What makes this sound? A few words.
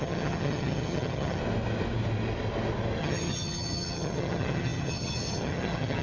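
freight train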